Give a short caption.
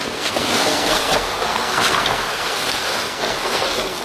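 Rustling of dry leaves and forest undergrowth as people walk through leaf litter and ferns.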